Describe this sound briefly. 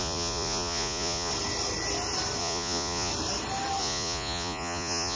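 Sawmill band saw running steadily with its blade ripping lengthwise through a long timber plank as workers feed it through: a continuous hiss over a steady motor hum.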